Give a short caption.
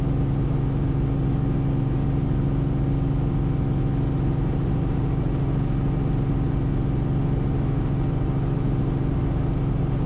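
Helicopter in flight, heard from on board: a loud, steady drone of engine and rotors with several held tones over a low rumble, unchanging in pitch and level.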